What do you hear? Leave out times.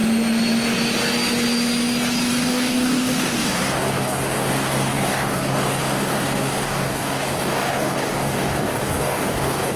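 Eurocopter AS350 Écureuil single-engine turbine helicopter.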